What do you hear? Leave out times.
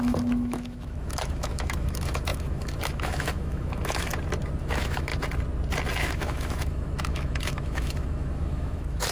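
A shoe stamps on a pile of water-gel beads.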